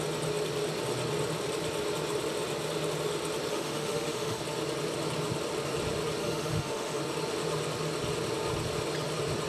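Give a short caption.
Horizontal milling machine running: a steady mechanical drone from its motor and gear drive.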